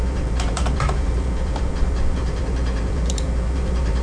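A few scattered keystrokes on a computer keyboard as a number is typed into a field, over a steady low hum.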